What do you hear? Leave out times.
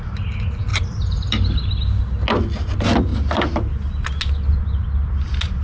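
Scattered small clicks and taps of steel screws and a drill bit being picked up and handled on a wooden workbench.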